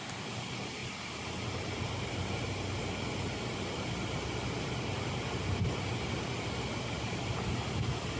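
Steady rush of water, which the speaker takes from the noise for a waterfall, with a low rumble under it and one brief thump about three-quarters of the way through.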